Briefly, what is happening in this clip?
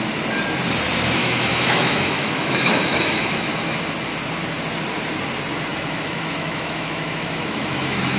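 Hydraulic excavator's diesel engine running under hydraulic load as the boom and car-dismantling shear are worked, rising and falling in level a few times as the engine takes the load.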